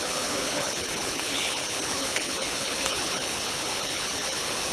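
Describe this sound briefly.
Steady high-pitched drone of a forest insect chorus, with a few faint short chirps now and then.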